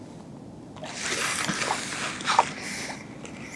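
Soft rustling and a few small handling clicks as an angler moves in a nylon down jacket and handles his rod and line.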